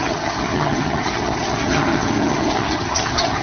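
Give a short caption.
Heavy rain falling into standing water on the ground: a steady hiss of rain with many separate drops splashing.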